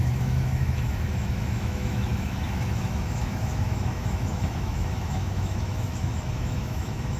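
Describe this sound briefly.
Low rumble of a loaded coal train moving away down the line, fading steadily as it recedes.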